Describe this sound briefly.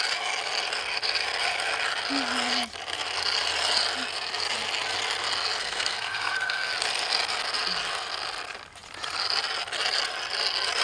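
Plastic toy dump truck pushed by hand over dirt.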